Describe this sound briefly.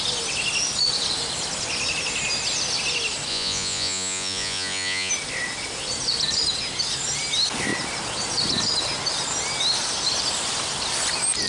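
Woodland ambience: a steady, quiet background hiss with many small birds chirping and singing.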